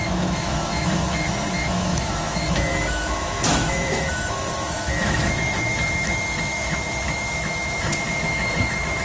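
Home-built RepRap-style 3D printer printing: its stepper motors sing in short steady tones that change pitch as the print head moves, over a steady fan hiss, with one sharp click about three seconds in.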